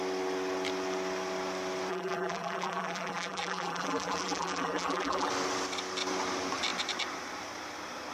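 Cruise ship Thomson Majesty's horn sounding one long, steady blast of about seven to eight seconds, fading out near the end: a farewell salute.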